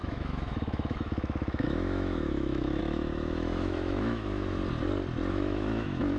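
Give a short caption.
Dirt bike engine running under load, its pitch rising and falling again and again as the throttle is opened and closed over a rough dirt trail.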